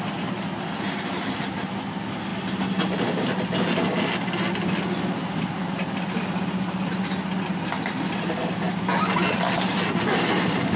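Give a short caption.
Tractor mowing tall grass, its engine a steady drone throughout.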